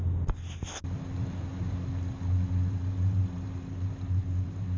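Outboard motor of a Yamaha 190 FSH center-console boat idling: a low, steady hum with a slight pulse. Before it, about a second in, there are a couple of short knocks of handling noise.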